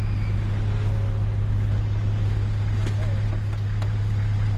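Vehicle engine idling with a steady low hum. A few light knocks about three and four seconds in come from gear being handled in the cargo area.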